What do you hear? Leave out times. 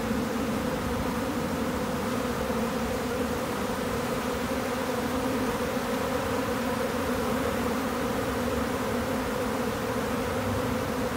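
Steady buzzing hum of a Japanese honeybee colony during swarming, with a mass of bees clustered on the hive front and many in flight around it.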